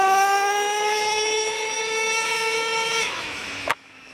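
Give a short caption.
Remote-control car running at high revs.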